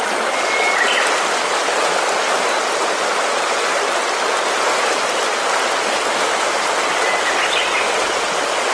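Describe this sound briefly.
Azusa River mountain stream rushing steadily over its stony bed.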